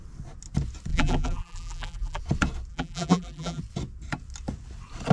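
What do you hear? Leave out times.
Irregular plastic clicks, taps and rubbing as fingers pry and wiggle the locking tab of a stiff plastic 8-wire wiring connector to unplug it from the 4x4 module.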